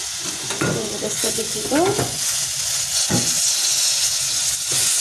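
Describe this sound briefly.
Potatoes and mushrooms frying in a little oil in a metal kadai, sizzling, with a ladle clicking and squeaking as it scrapes the pan.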